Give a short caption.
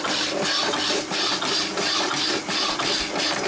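An old power hacksaw, thought to date from the 1920s, sawing through a metal rod.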